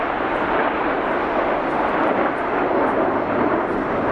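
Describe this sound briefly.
Jet noise from BAE Hawk T1 jet trainers in display flight.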